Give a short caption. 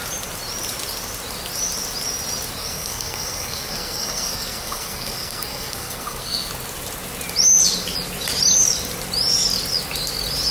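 Stock nature soundscape of continual small-bird chirping.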